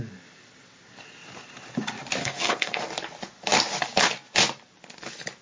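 Paper pages of a paperback book being torn and crumpled by hand, with a rising crinkle and then three loud sharp rips close together about three and a half seconds in.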